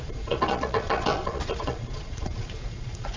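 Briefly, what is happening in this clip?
Screwdriver turning the bottom drain screw back into the gearcase of a Yamaha 200 outboard's lower unit, after the gear oil fill: a run of irregular metallic clicks and ticks, coming in little runs with short pauses.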